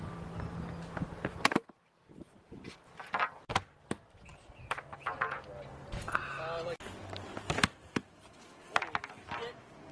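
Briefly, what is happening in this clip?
A vaulting pole's tip knocking sharply as it is planted into an uncushioned vault box, a few separate knocks.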